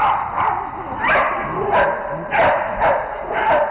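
A dog barking repeatedly and loudly, about two sharp barks a second in an uneven run.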